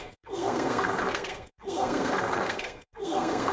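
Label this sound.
fart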